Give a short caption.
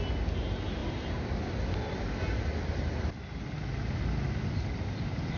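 Traffic on a flooded road: a steady wash of noise with vehicle horns tooting briefly several times.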